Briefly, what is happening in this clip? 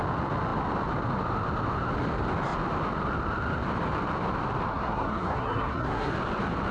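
Twin electric motors and propellers of a Multiplex Twinstar RC plane whining in flight, heard from aboard with wind rushing over the airframe; the whine rises and falls a little with throttle.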